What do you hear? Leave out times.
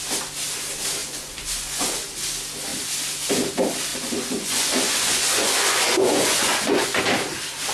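Cardboard packaging being handled and unpacked: continuous rustling and scraping.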